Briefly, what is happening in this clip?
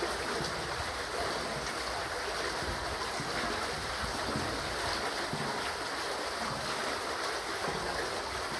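Wastewater gushing out of a pipe into a sewer manhole in a steady rush, flowing freely now that the blockage has been cleared by high-pressure jetting.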